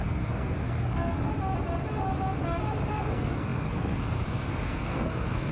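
Steady low engine rumble and road noise of a moving vehicle on a wet road, with a few short faint tones over it.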